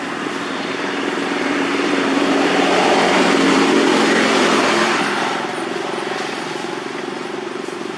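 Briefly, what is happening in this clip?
A motor vehicle passing by.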